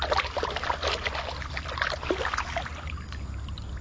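Water splashing and sloshing in a shallow, muddy creek as someone wades or moves through it, with irregular crackles of twigs and leaves, busiest in the first couple of seconds and then easing off.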